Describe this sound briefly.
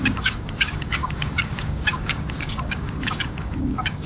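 Ruff calling while feeding.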